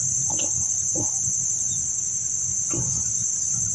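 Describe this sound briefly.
Steady high-pitched insect chorus, one continuous trill, over a low steady rumble.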